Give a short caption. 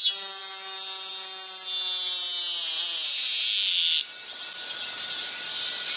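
Cicadas singing: a loud, steady, high buzz.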